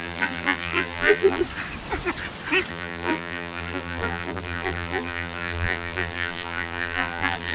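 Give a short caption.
A flock of mallard and white domestic ducks quacking and chattering over one another, a steady run of short calls from hungry birds crowding in to be fed.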